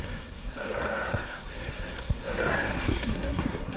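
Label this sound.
breathing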